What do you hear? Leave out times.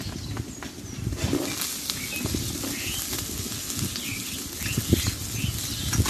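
Potato batons going into hot mustard oil in a steel kadai and sizzling as they fry.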